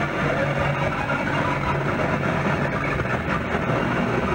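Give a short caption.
Live rock band with distorted electric guitar and bass playing a dense, unbroken wall of noise. It is heard through a crude, overloaded audience recording made on a Minidisc.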